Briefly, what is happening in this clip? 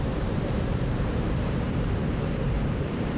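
Steady rush of the Great Falls of the Potomac, whitewater pouring over the ledges and through the rapids, with some wind on the microphone.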